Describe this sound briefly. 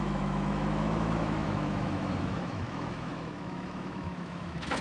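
JCB 3DX backhoe loader's diesel engine running and revving up and down as the loader bucket scoops and lifts gravel.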